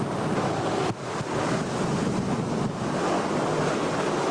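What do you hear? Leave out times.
Wind buffeting the microphone over the rush of choppy sea and surf.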